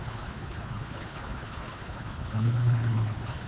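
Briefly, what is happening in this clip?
Shallow river flowing steadily over rocks, a continuous rushing wash.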